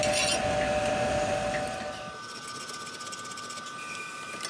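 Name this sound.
workbench handling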